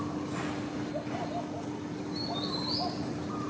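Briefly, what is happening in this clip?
A bird calling again and again outdoors.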